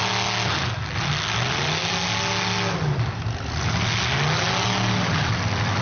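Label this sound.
car engine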